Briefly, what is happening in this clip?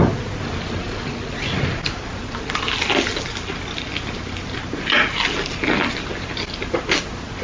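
Close-miked biting and chewing of crispy fried chicken glazed with honey and hot sauce: wet, sticky crackles and crunches at irregular intervals.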